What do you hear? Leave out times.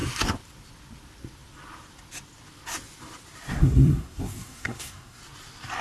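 Paper pages of a large book handled and turned by hand.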